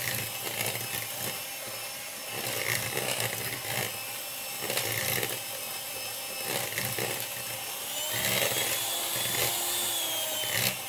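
Siemens electric hand mixer running, its beaters whipping a thick egg, sugar and nut batter in a bowl. It winds down and stops near the end.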